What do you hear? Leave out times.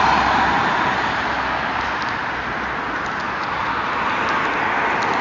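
Traffic passing on a city street.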